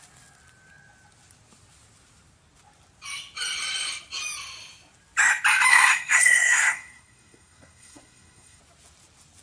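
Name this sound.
rooster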